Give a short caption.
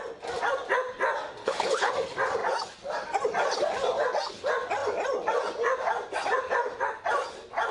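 Shelter dogs in their kennel runs barking and yipping, many at once, in a continuous overlapping din with no let-up.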